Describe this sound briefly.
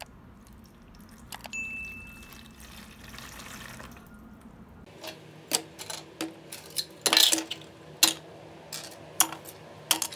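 Small plastic model-car parts clicking and clattering as they are handled and dropped into a plastic tub.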